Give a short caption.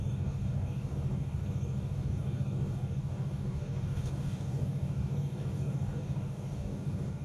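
Cummins L9 inline-six diesel engine of a double-decker bus, heard from the rear seats close to the engine, running steadily with the bus under way: a steady low drone with road and tyre noise over it.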